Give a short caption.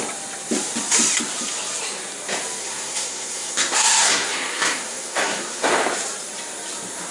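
Factory assembly-line work on pinball playfields: irregular clatter and knocks of parts and hand tools, with several short bursts of hiss.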